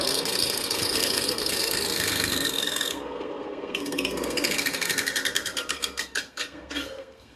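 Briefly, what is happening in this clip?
Small electric dry mill grinder running with its steel grinding plates scraping against each other as the plate gap is tightened, the metal-on-metal sound used to set the plates just touching, not too tight.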